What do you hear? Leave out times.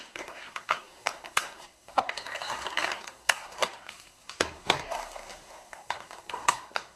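Scissors snipping and thin plastic ties being pulled out of a cardboard toy box, with the box and its insert rustling and crinkling and many sharp clicks throughout.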